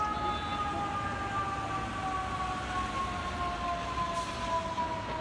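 Fire engine siren wailing, its tone falling slowly and steadily in pitch, over the steady noise of traffic.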